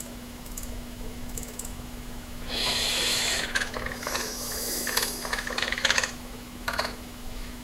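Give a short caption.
Computer mouse clicking.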